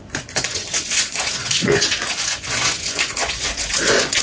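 Crinkling and crackling of shiny foil candy wrappers as Christmas tree candies are unwrapped by hand, with one sharper crackle about two seconds in.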